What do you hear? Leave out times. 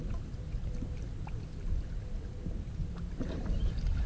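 Wind rumbling on the microphone in uneven gusts, with scattered faint ticks and small splashes over it.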